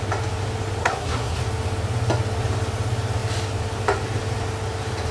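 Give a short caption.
A spatula stirring chicken in a stainless steel pot, knocking against the metal in about six scattered sharp clicks over a steady low hum.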